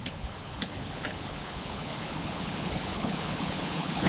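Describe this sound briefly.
Steady wind noise on the microphone.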